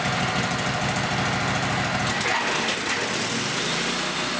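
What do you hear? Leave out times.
The engine of a Wood-Mizer LT15GO portable sawmill running steadily.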